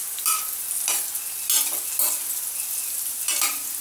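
Metal ladle scraping and clinking against a metal kadhai as fried green chillies and garlic are stirred, about six sharp scrapes at an uneven pace, each with a short ring. A faint sizzle from the still-hot oil runs underneath, the gas having just been turned off.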